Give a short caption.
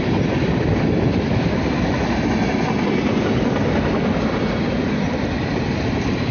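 Freight cars (tank cars, centerbeam flatcars and covered hoppers) rolling steadily past, their steel wheels clacking over the rail joints in a continuous rumble.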